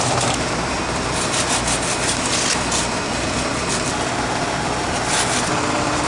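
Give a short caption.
Steady low hum of kitchen machinery with scattered light clicks and taps of work.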